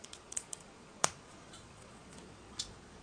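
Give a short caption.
Small plastic Lego pieces being handled and pressed together, giving scattered sharp clicks at irregular intervals.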